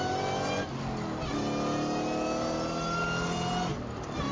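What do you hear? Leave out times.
Supercharged 2003 Mustang Cobra V8 accelerating through the gears, heard from inside the cabin. Its note climbs steadily in each gear and drops briefly at three upshifts, with a higher supercharger whine rising along with it.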